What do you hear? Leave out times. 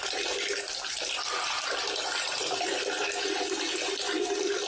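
A steady stream of liquid splashing into toilet water, the sound of someone peeing. It starts abruptly and runs on evenly.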